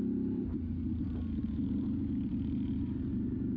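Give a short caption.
ATV engine running under load as it is ridden, its pitch rising and falling as the throttle is opened and eased off.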